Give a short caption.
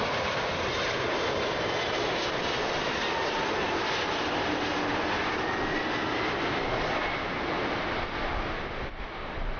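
Jet airliner on final approach flying past.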